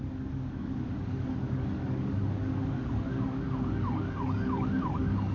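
City traffic rumble with an emergency-vehicle siren in fast yelp mode, its pitch sweeping up and down about three times a second from around two and a half seconds in until shortly before the end. A run of sharp crackling clicks begins just before the end.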